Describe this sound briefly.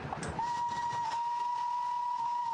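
Miniature steam locomotive on the move.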